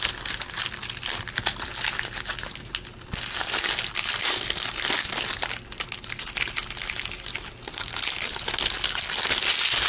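Foil trading-card pack wrappers crinkling and tearing as they are ripped open by hand, in irregular bursts, loudest near the end.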